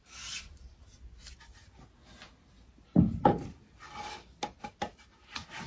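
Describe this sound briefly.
Tools being handled on a wooden floor.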